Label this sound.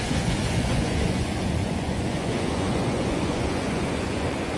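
surf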